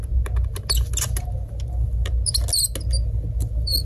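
Precision screwdriver squeaking and clicking as it turns out small laptop screws, with short high-pitched squeaks about two and a half seconds in and again at the end. The noise comes from the screwdriver itself, which is due for replacement.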